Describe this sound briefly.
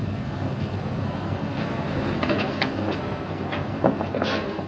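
A car engine running with a low, uneven rumble.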